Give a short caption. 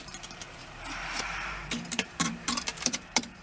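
Screwdriver tip jabbing and tapping at the rusted steel bottom of an Akorn Jr kamado grill: a string of sharp taps and clicks.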